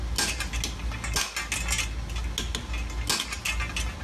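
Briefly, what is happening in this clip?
Hammer blows on a steel extension, driving an Irwin bolt-extractor socket down onto a broken cylinder-head stud of a Porsche 911 SC engine.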